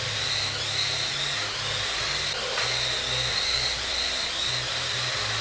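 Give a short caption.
Electric motor of a battery-powered 1/10-scale RC drift car whining, its pitch repeatedly dropping and rising again as the throttle is eased and opened, over a low uneven rumble.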